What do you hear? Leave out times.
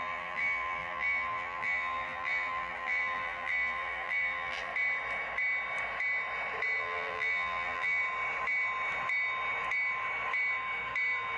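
Model diesel switcher sound from a DCC sound system.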